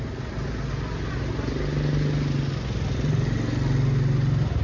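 An engine running with a steady low drone, which swells louder between about three and four and a half seconds in, then drops away.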